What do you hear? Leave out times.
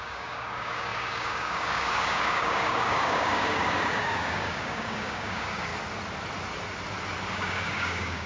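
DB class 218 diesel-hydraulic locomotive hauling double-deck coaches past.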